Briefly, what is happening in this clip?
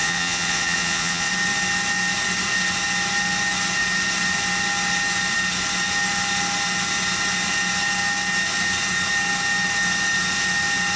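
Electric mixer running at one steady speed with a constant high whine over a low hum, beating the sponge-cake batter.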